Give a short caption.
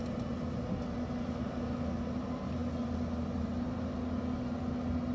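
Hyundai crawler excavator's diesel engine running steadily under digging load, with scattered knocks and scrapes as the bucket works soil and rock on the hillside.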